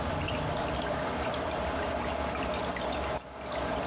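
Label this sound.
aquarium water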